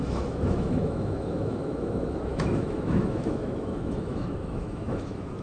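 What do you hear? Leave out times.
Tram running on its rails, heard from on board.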